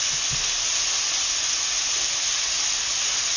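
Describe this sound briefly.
Chicken breasts and chopped green onions sizzling steadily in hot olive oil in a skillet.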